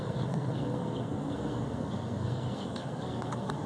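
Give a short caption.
A Rubik's Cube being turned by hand, its layers giving a few sharp clicks, over steady background noise with small birds chirping.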